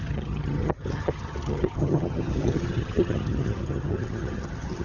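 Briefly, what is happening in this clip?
Strong snowstorm wind buffeting the microphone: a low rushing rumble that swells and eases in gusts.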